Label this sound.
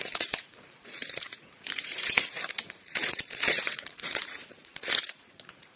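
footsteps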